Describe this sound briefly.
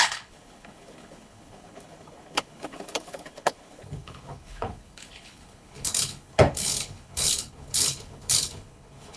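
Hand tools and screws clicking and clattering as fasteners are undone from a car bumper: scattered sharp clicks.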